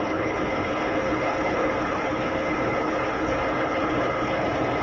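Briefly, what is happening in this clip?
Lagun FVA-5LA geared-head milling machine running under power feed, with a steady mechanical drone and a few steady whining tones from its gears as the knee is driven.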